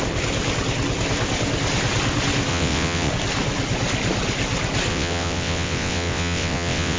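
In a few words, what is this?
motorboat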